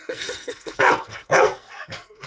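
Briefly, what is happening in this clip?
Rottweiler barking at a toy dangled on a string: about six loud single barks, several coming in quick pairs.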